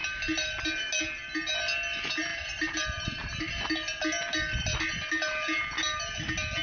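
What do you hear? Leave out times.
Several cowbells clanking and ringing unevenly on cows walking ahead along a track.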